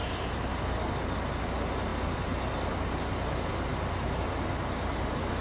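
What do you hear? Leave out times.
Steady rumble of vehicles and road traffic, with a low engine hum.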